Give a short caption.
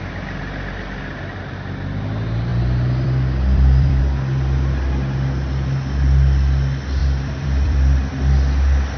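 Taiwan Railways DR3000-series diesel multiple unit pulling away.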